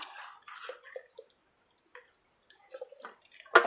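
Hands rubbing butter into the skin of a raw whole chicken in a stainless steel bowl: faint, scattered wet squishes, with one sharper click a little before the end.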